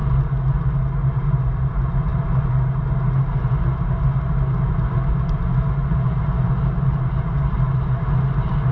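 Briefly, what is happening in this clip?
Steady wind rush and road noise on the microphone of a handlebar-mounted camera on a road bicycle descending at speed.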